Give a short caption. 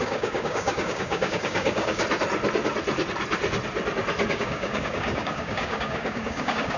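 A steam locomotive hauling a train of coaches past.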